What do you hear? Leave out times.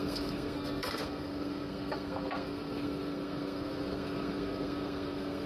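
Steady mechanical hum from a kitchen appliance or fan, with scattered sharp clinks and knocks of glass and utensils handled on the counter.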